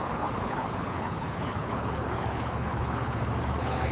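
Steady outdoor traffic noise from motor vehicles, with a low rumble that builds in the second half.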